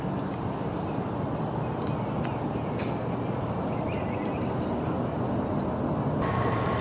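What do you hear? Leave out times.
Backyard ambience with a steady low background hiss, broken by short, high songbird chirps and call notes here and there.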